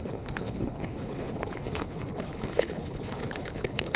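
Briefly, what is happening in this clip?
Scattered light clicks and taps of screws and metal desk-frame parts being handled during standing desk assembly, over a steady background hiss.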